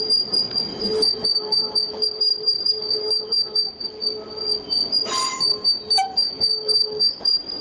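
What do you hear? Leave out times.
South Western Railway electric multiple unit rolling slowly along the curved platform road.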